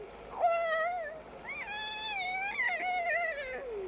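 A child's voice giving two long, high, wavering cries in a character voice, the second lasting about two seconds and falling away at the end.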